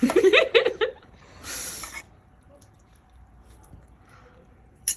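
A short wordless vocal sound from a person in the first second, then a brief hiss about two seconds in and a single click near the end.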